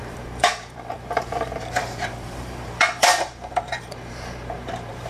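Baked stuffed quahog shells being lifted and set down among the pans, making sharp clinks and clatters of shell on metal sheet pan and platter. There is one loud knock about half a second in and a close pair of knocks past the middle, with lighter rattles between them.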